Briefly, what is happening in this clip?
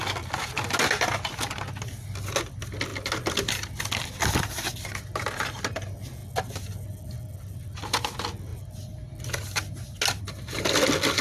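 Blister-card packs of die-cast toy cars clicking and rattling against each other and their peg hooks as they are flipped through, in irregular taps, over a steady low hum.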